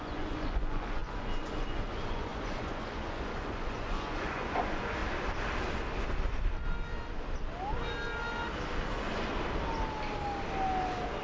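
Loud, steady rumbling noise of road traffic, with a horn sounding briefly about two-thirds of the way through and a siren-like tone sliding slowly downward near the end.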